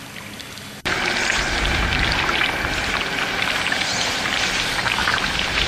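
Rushing, pouring water that cuts in suddenly about a second in, after a faint hiss.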